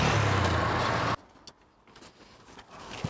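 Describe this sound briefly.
Roadside traffic.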